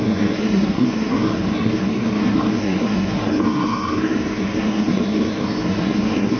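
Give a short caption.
A boat's engine running steadily under way, with a high thin whine over it. Several whistled notes rise and fall in pitch over the drone, and the last one sweeps up high.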